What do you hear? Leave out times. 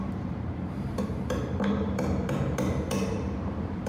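Hand chisel paring the protruding end of a leg tenon flush with a wooden stool seat.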